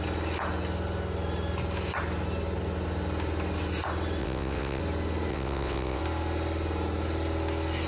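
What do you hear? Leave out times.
Knife cutting onion on a cutting board.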